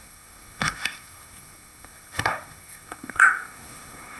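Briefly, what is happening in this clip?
Cardboard jigsaw pieces being picked up and set down on a wooden tabletop: a few scattered light taps and clicks.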